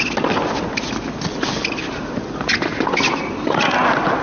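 Tennis rally on a hard court: a series of sharp racket-on-ball strikes and ball bounces, with short shoe squeaks. Crowd noise swells from about three and a half seconds in.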